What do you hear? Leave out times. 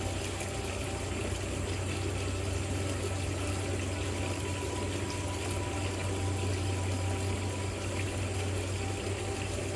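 Water running down a rock fountain, trickling and splashing steadily.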